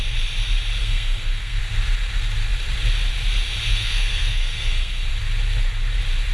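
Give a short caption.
Wind buffeting the microphone of a camera mounted outside a BMW 320 racing at speed on a snow track. It makes a heavy, steady low rumble, with a hiss of tyres and road noise that swells several times. The engine is mostly buried under the wind.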